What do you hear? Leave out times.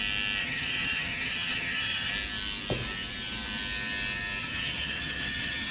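Electric hair clippers buzzing steadily while cutting hair around the sides and neck.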